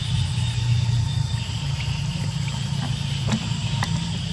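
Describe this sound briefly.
A steady low motor-like hum.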